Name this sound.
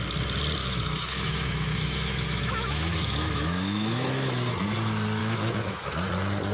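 car engine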